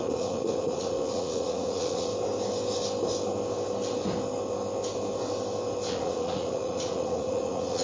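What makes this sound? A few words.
whiteboard marker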